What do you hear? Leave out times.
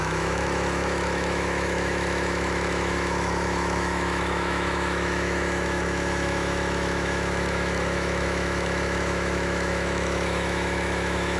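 A 6.5 hp outboard motor running steadily.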